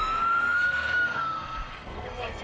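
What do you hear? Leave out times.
Emergency vehicle siren.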